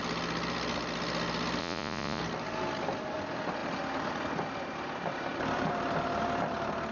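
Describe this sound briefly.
Farm tractor engine running steadily, its note changing a few times as engine speed or load shifts.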